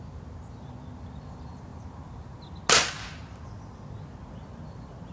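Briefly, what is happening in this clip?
Hatsan 25 Supercharger break-barrel spring-piston air pistol firing.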